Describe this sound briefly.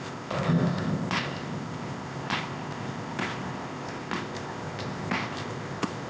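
Basketball bouncing on an asphalt court.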